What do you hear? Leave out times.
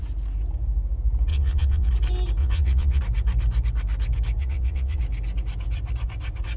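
A coin scratching the coating off a scratch-off lottery ticket in quick, rapid strokes.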